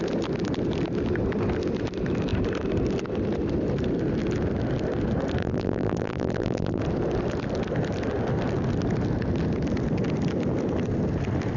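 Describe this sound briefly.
Triumph Sprint ST 1050 motorcycle riding at steady cruising speed on a wet road: its three-cylinder engine and tyre hiss under heavy wind rush on the microphone, with a scatter of small ticks throughout.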